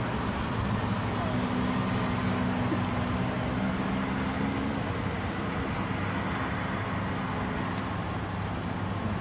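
A steady low engine hum that holds at an even level throughout, over a faint haze of outdoor background noise.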